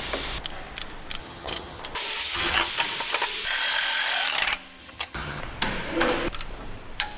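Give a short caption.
Workshop tool noise on a bare BMW V8 engine block.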